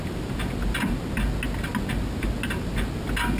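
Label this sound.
clicks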